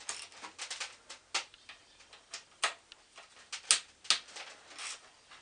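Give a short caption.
Socket ratchet wrench clicking as it undoes the valve-cover bolts on a small four-stroke scooter engine, mixed with scattered knocks and clinks of tools on metal.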